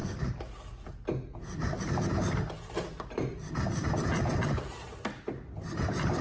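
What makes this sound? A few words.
recoil starter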